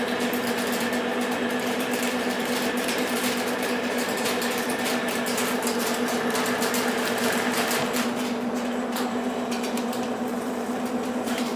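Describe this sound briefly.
Metal lathe boring out a spinning nut blank with a boring bar: the steady gear hum and whine of the lathe under a continual crackle of the cut.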